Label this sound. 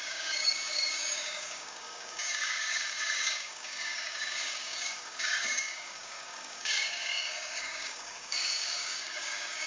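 bandsaw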